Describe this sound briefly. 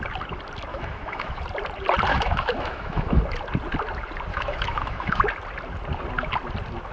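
Choppy water splashing and lapping against an inflatable packraft as it is paddled across a loch, with irregular slaps of water and wind rumbling on the microphone.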